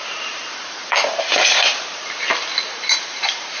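A straw pushed through the wooden lid of a glass drinking jar packed with dissolvable packing peanuts: short rustles and a few sharp clicks, starting about a second in.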